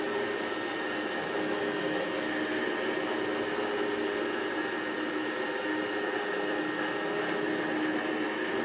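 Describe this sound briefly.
Rainbow canister vacuum running with its AquaMate carpet shampooer attachment, pushed back and forth over carpet on the wash cycle while it works soapy water into the pile. It makes a steady motor whine with a high tone.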